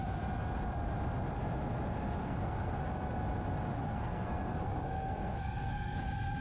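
FPV racing quadcopter's motors and propellers whining at a steady pitch over a dense rush of prop wash and wind, as picked up by the GoPro mounted on the drone.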